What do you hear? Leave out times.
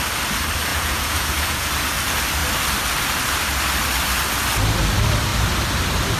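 Steady outdoor background noise: an even hiss over a low rumble.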